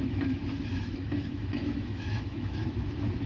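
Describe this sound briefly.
Passenger coaches of the Nilsagor Express, a Bangladesh Railway intercity train, rolling past close by: a steady wheel-on-rail rumble with a running series of sharp clacks as the wheels cross the rail joints.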